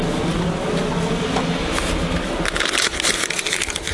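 Paper dollar bills crinkling and rustling as they are pushed into the slot of a metal donation box, starting about two and a half seconds in, over a steady low hum.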